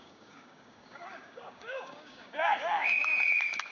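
Men shouting on a rugby pitch as a try is scored, then one steady referee's whistle blast of just under a second near the end, signalling the try.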